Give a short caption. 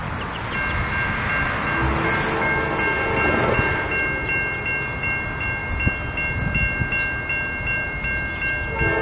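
Train locomotive horn sounding several blasts over the rumble of a moving train.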